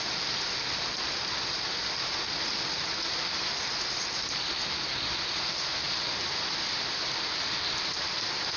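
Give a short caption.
Heavy rain falling steadily on roofs, a constant hiss with scattered drip ticks.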